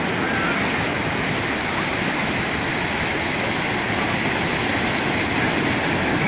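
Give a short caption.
Ocean surf breaking on a sandy beach: a continuous rushing wash of waves that grows slightly louder over the stretch.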